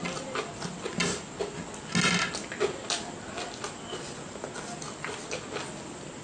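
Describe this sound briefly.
Close-up eating sounds: mouth smacking and chewing with small wet clicks as fingers pick food from a plate.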